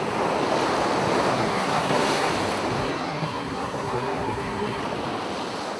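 Sea surf washing onto the shore, a steady rush of small breaking waves that is loudest early on and slowly dies away toward the end.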